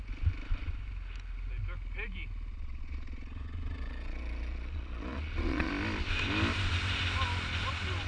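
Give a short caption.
Dirt bike engine running on a gravel trail, heard from the bike over low wind buffeting on the microphone.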